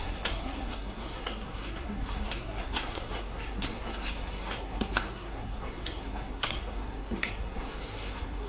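Chewing and eating with the hands: scattered soft clicks and mouth smacks, a few a second, over a low steady hum.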